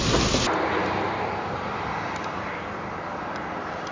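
Steady rushing wind and vehicle noise with a deep rumble, heard from inside a car. It drops abruptly at an edit about two-thirds of a second in to a quieter, even hiss that slowly fades.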